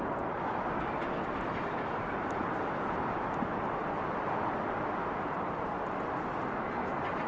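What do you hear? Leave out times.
Jet engines of a twin-engine airliner landing and rolling out on the runway, a steady rushing noise at an even level throughout.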